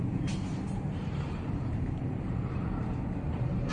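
Kone passenger lift car travelling down, a steady low rumble of ride noise from the moving car, with a short click about half a second in and another near the end.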